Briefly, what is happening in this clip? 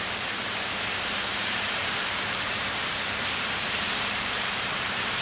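Heavy summer rain falling steadily in a dense, even hiss, with now and then the sharp tap of a single drop landing close by.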